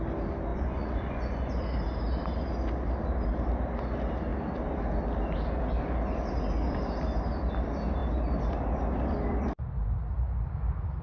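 Small woodland birds chirping and singing over a steady low rumble and hiss. About ten seconds in, a brief dropout; after it the birds are fainter and the low rumble grows louder.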